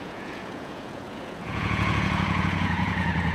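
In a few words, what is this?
motorcycle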